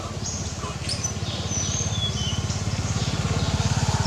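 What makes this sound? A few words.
engine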